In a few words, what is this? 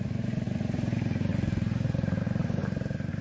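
motor vehicle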